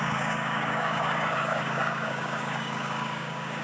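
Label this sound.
truck engine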